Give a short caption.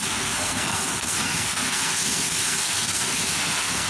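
Bok choy sizzling in a hot cast iron wok, a steady hiss of its own moisture and tamari cooking off without oil, with a few light taps and scrapes of a wooden spatula as it is stirred.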